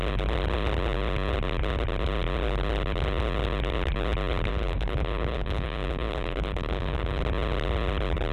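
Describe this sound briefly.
Wind buffeting the microphone of a bike-mounted camera during a fast road-bike descent: a loud, steady rush of noise, heaviest in the low end.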